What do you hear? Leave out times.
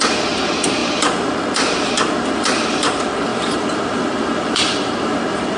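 Hands working in the open wire-feed compartment of a Hobart 140 MIG welder during a change of flux-core wire spool.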